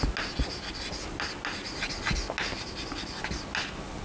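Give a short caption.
Chalk writing on a chalkboard: a string of faint, sharp, irregular taps and short scratches as a line of handwriting is chalked up.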